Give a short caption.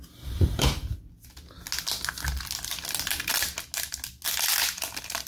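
Foil wrapper of a hockey card pack crinkling and tearing as it is ripped open by hand.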